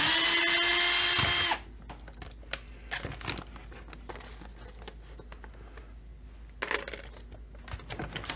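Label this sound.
drill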